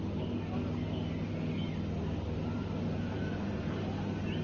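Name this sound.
boat motor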